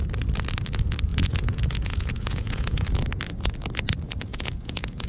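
Wood campfire of dry branches burning briskly, crackling and popping densely over a low steady rumble.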